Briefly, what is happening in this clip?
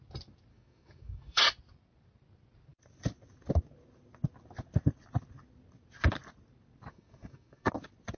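Footsteps and hands on loose limestone rubble: scattered crunches and small stones knocking together.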